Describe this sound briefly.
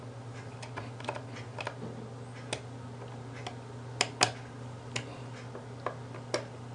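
Small screwdriver tightening screws into the plastic case of an Android TV box: scattered light clicks and ticks of the tool and screws against the plastic, over a steady low hum.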